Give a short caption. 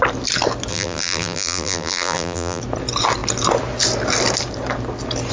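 Crunching and chewing of crispy deep-fried pork: frequent, irregular sharp crunches of crackling skin with chewing between them.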